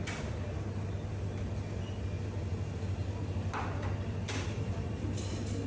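Shop background noise: a steady low hum with three sharp knocks, one shortly after the start and two close together about three and a half seconds in.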